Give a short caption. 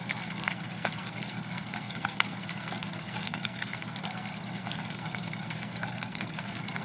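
Burning wood-frame house crackling and popping, many sharp snaps scattered through it, over a steady low rumble.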